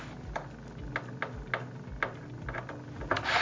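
Light ticks and clicks of a small screw and screwdriver bit being worked, then near the end a short whir of a small cordless electric screwdriver tightening a screw down onto a ground lead.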